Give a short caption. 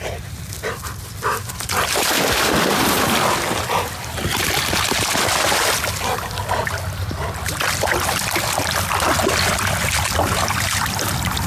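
Water splashing and sloshing in irregular bursts.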